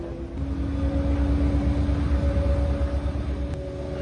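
Passenger boat's engine running with a steady low rumble and droning hum; about half a second in it grows louder and the hum shifts to a different pitch.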